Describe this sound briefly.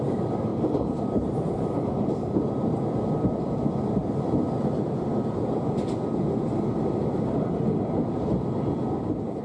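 Steady running noise of a Moka Railway diesel railcar at speed, heard from inside the passenger cabin.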